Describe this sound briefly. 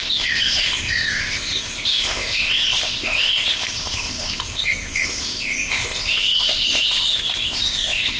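A dense chorus of many songbirds singing at once: overlapping quick chirps, trills and gliding whistles.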